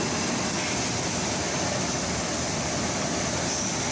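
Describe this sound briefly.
Automatic sheet-fed film laminating machine running: a loud, steady mechanical drone with air hiss.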